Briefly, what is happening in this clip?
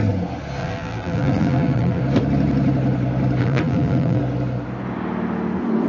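Pagani Huayra's Mercedes-AMG twin-turbo V12 running.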